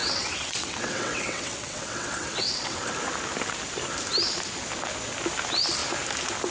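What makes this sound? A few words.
bird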